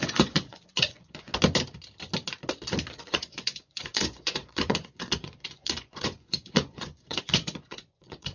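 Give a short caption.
A plastic TV remote control cracking and crunching under the studs of adidas Predator soft-ground soccer cleats on a wooden floor.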